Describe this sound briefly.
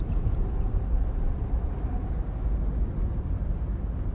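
Steady low outdoor rumble.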